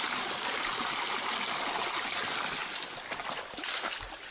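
Rainforest stream running over rocks, a steady rush of water that fades from about three seconds in. A few sharp clicks or knocks come near the end.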